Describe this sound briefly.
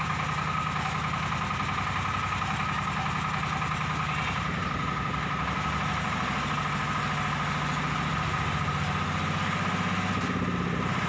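Diesel engine of a homemade 'ledok' dump truck running steadily, its pitch wavering slightly, while the tipper bed lifts to dump a load of soil. A steady high whine runs above the engine.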